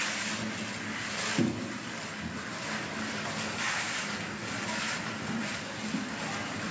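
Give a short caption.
An engine running steadily, with scattered knocks and clatter from construction work over it.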